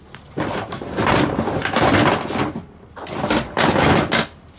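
Rummaging and handling noise: four bursts of clattering and bumping as objects are moved about and pulled out, the loudest about a second in and near four seconds in.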